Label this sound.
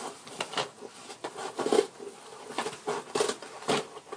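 scissors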